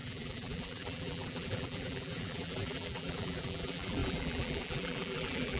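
Harbor Freight Predator 212 single-cylinder four-stroke engine of a mini NASCAR-style go-kart, running steadily as the kart is driven along.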